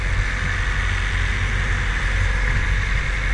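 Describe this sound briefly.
A boat's engine running steadily under way, with water rushing past the hull.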